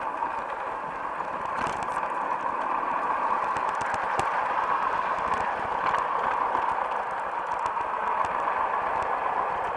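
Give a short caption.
LGB garden-scale model train running along its track, heard from a camera riding on it: a steady whirring from the running gear.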